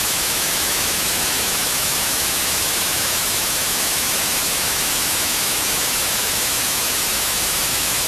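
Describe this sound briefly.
Loud, steady static-like hiss that stays the same throughout, with nothing else heard over it.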